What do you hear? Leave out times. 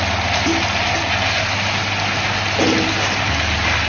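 Onion with freshly added grated carrot and root vegetables frying in hot fat in a stainless-steel braising pan: a steady sizzle over a steady low hum.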